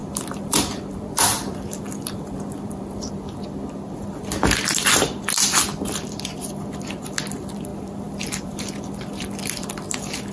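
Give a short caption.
Clear glitter slime with plastic beads mixed through it being squeezed, stretched and pressed by hand: sticky pops, clicks and crackles that come in clusters, several times, over a faint steady low hum.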